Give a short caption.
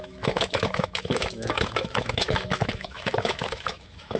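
Live freshly caught fish flapping in a metal bowl.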